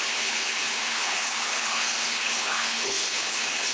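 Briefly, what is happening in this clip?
A shower running in a bathtub: a steady hiss of water spray with a low, even hum beneath it.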